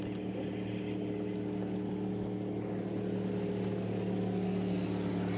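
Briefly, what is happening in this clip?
Motorboat engine droning steadily as a boat passes close by, growing a little louder.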